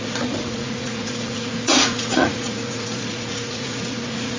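Kitchenware clattering: two sharp knocks about two seconds in, half a second apart, over a steady low hum.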